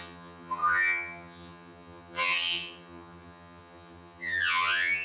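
African grey parrot vocalizing in short separate calls: a sharp click, a brief rising call, a harsh burst, and near the end a longer whistle that swoops down and back up.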